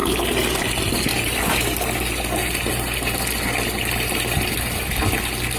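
Water rushing steadily out of a steam boiler's brass drain valve into a bucket, starting suddenly as the valve is opened. The boiler is being drained of dirty water to drop its water level.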